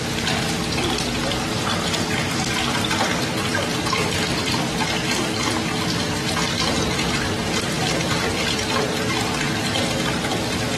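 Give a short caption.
Weeping water wall running: a thin sheet of water trickling down the stone-clad wall and spattering into the pool at its foot, a steady faint patter of drops. A steady hum lies underneath.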